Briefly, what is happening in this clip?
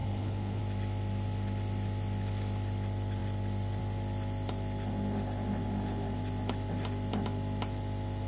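Aoyue 968A+ rework station's hot-air section running, with a steady hum as its heater warms up towards the set temperature.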